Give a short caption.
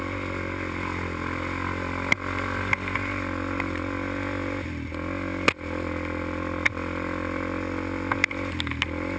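ATV engine running under throttle, its pitch rising and falling as the rider speeds up, eases off and shifts. A few sharp knocks come from the machine jolting over the rough trail.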